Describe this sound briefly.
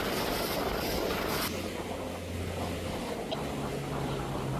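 Wind rushing over the microphone, mixed with water noise from a moving boat.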